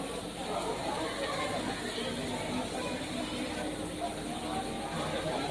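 Several people talking at once in a hall: overlapping, indistinct conversation and greetings at a steady level.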